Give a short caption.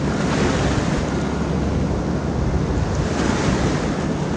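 Small river waves lapping and splashing against the shoreline rocks.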